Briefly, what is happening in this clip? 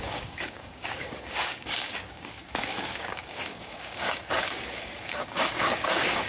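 Irregular rustling, crackling and knocking as a person moves through vegetation and handles a coconut palm's fronds and its bunch of coconuts.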